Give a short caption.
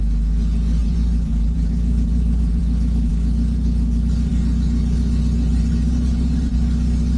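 A 1995 Mazda Miata's 1.8-litre four-cylinder engine idling loudly just after starting.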